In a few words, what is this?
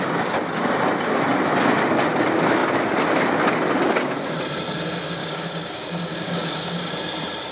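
steam locomotive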